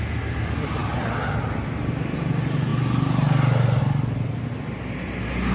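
Road traffic: a motor vehicle's engine and tyre rumble swells as it passes, loudest about halfway through, then fades back into steady traffic noise.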